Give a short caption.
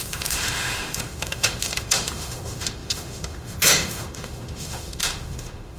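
Sharp mechanical clicks and clacks at irregular intervals.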